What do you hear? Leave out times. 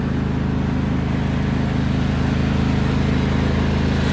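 Riding lawn tractor's engine running steadily.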